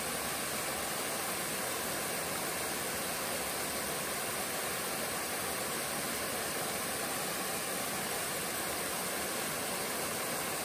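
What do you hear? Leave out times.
Flameworked borosilicate glass trumpet with a brass-like tone, playing over the steady rush of a waterfall.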